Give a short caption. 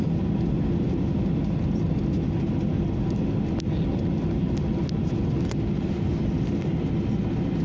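Airliner cabin noise while rolling along the runway after touchdown: a steady low rumble of engines and wheels.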